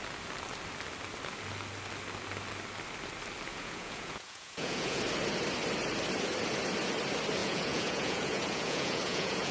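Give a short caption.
Steady rain falling over a flooding river, an even hiss.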